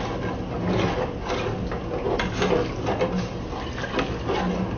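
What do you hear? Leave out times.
A spoon stirring a milky liquid with browned sausage in a large stainless steel pot: irregular sloshing and splashing, with small clicks of the utensil against the metal.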